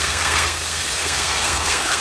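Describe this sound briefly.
Beef pieces frying in oil and spices in a metal pot, sizzling steadily as a silicone spatula stirs them.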